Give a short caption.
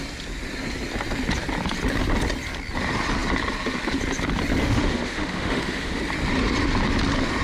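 Mountain bike riding down a steep dirt trail: continuous tyre and ride noise, with knocks and rattles from the bike over roots and bumps.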